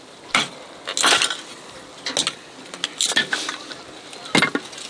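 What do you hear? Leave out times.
A hatchet chopping dry wood into kindling.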